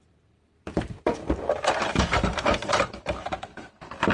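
Plastic clicks, knocks and rattles of a film scanner's casing being handled and its top cover pulled off, starting about a second in after a brief silence and bunched into a louder cluster near the end.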